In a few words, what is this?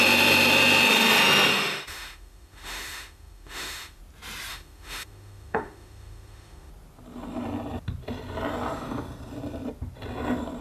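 rasp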